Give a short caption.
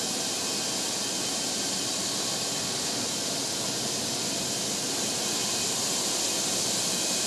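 Tea factory machinery running steadily with a constant loud din, including toothed CTC rollers cutting fresh green tea leaves.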